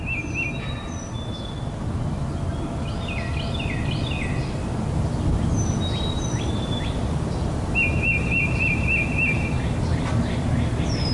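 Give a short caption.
Outdoor nature ambience of birds calling.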